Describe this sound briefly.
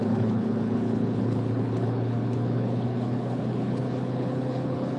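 Alfa Romeo MiTo's engine heard from inside the cabin under hard track driving: steady high revs on a straight.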